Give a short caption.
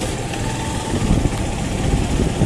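Motorcycle running as it is ridden along a town street, heard from the rider's seat, with a dense, uneven low rumble.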